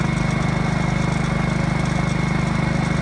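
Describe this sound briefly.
Small engine running steadily at one speed, with a thin steady whine above it.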